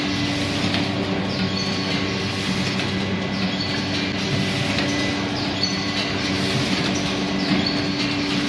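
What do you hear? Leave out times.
Rotary doypack pouch filling and sealing machine running: a steady hum.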